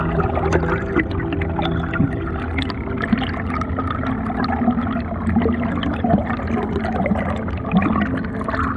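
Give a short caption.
Underwater sound on an action camera during a dive: water rushing and bubbling with constant small crackles, over a steady low hum.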